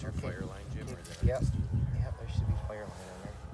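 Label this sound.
voices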